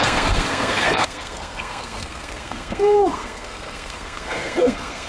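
Shallow creek water splashing and running as a person crawls through it on hands and knees, cutting off suddenly about a second in. After that a much quieter background, with two short grunt-like voice sounds.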